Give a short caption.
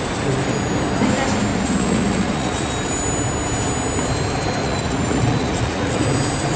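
Steady noisy background hum with faint murmured voices and a few faint, thin high-pitched whines.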